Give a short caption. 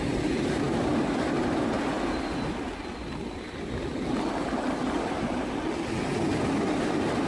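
Sea waves surging onto a shore.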